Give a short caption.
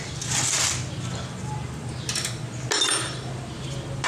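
Scattered metal clinks and taps as hand tools and small engine parts are handled against a metal parts bowl and the bare engine block of a dismantled Honda GX160, with a steady low hum underneath.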